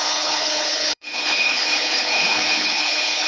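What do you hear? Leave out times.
CNC router spindle running with a steady high whine over machining noise as it carves wood.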